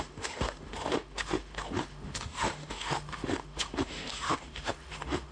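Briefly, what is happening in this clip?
Coloured crushed ice being bitten and chewed close to the microphone: dense, continuous crunching and cracking of ice between the teeth.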